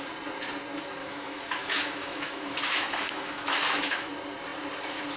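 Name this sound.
cat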